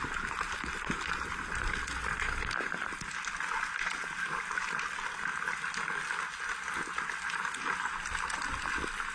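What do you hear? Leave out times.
Underwater reef ambience: a steady dense crackle of tiny clicks, typical of snapping shrimp, with a few louder knocks.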